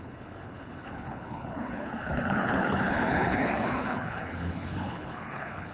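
A car passing on wet pavement: its tyre hiss swells to a peak about halfway through and fades away.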